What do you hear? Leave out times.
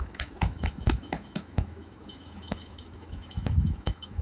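Small bell on a cat's collar jingling and clicking as the cat is stroked.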